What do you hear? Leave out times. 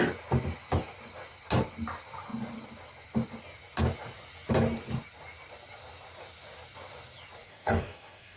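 Cooking utensils knocking and tapping against a metal pan on a cooking pot as batter is ladled and spread.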